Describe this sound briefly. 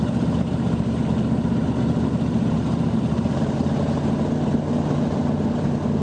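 A motorboat's engine running steadily at speed, with water rushing and spraying past the hull.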